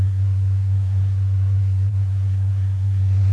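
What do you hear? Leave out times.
A low, steady pure tone, the note driving a stretched membrane strewn with Lycopodium powder.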